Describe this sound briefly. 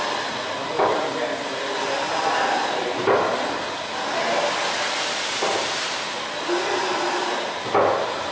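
1895 Worth-McKenzie triple-expansion steam engine running slowly under steam.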